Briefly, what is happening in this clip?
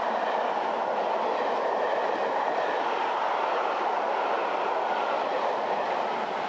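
A locomotive-hauled passenger train passing at speed.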